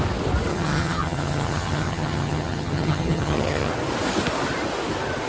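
Steady rush of white water churning around a river-rapids ride raft, with wind buffeting the microphone.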